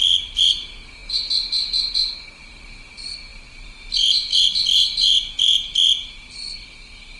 귀뚜라미 X 배수관 crickets within a covered drain
귀뚜라미 X 배수관_crickets within a covered drain
강원도, 대한민국, 4 October, 23:45